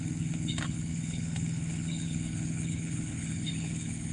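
A small engine running steadily at one speed, giving a constant low hum.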